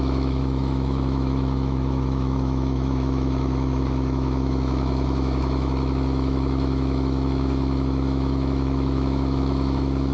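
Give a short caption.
1988 Mack R-model diesel truck running steadily under way through five-inch dual straight pipes with no mufflers.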